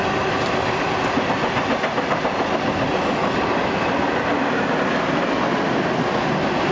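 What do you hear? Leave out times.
Train rolling past: a loud, steady rumble and rattle of wheels on rail.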